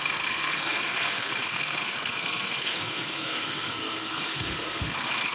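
Impact wrench hammering on the front wheel hub's centre axle nut, a continuous rattling run that stops about five seconds in.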